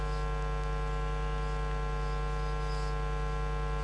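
Steady electrical mains hum: a constant low drone with many evenly spaced overtones, unchanging throughout.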